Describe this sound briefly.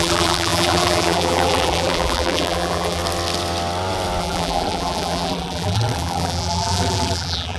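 String trimmer engine running while edging a lawn, its pitch rising and falling.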